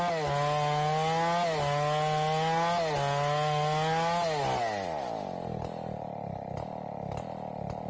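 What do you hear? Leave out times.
New West 707 chainsaw with a 36-inch Oregon bar ripping lengthwise through a timber.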